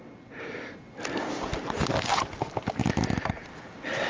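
A couple of faint breaths, then about two seconds of irregular rustling, crinkling and clicks as the handheld camera is handled and turned around toward the face.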